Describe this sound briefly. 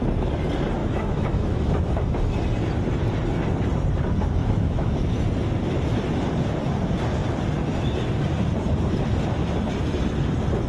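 Freight train of container flatcars and tank cars rolling past close by: a steady, loud rumble and clatter of steel wheels on the rails.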